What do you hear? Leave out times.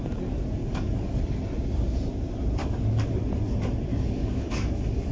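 Vande Bharat Express rolling through a station, heard from inside the coach: a steady low rumble with scattered sharp clicks.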